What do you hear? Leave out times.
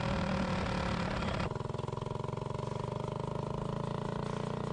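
Minibike's hot-rodded Predator 224 single-cylinder engine with a header pipe, running under throttle with road and wind noise.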